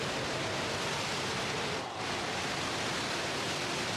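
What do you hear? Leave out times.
Steady rushing noise of the Horseshoe Falls, the Canadian falls at Niagara, carried through the tunnel beneath them.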